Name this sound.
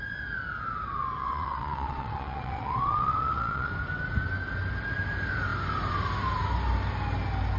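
fire engine siren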